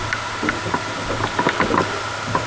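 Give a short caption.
Light, irregular plastic clicks and taps as a plastic action figure is handled and turned in the hands, its parts knocking and shifting.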